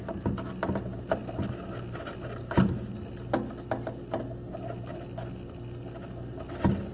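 Irregular small clicks and ticks of wire and metal parts being handled while a wire is fitted to the brass screw terminals of a rotary telephone dial, over a faint low steady hum.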